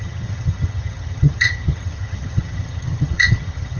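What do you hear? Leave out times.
Geiger counter clicking sporadically and irregularly, each click one detected particle of radiation.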